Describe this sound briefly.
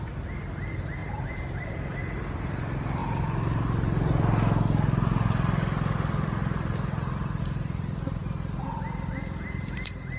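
Forest ambience.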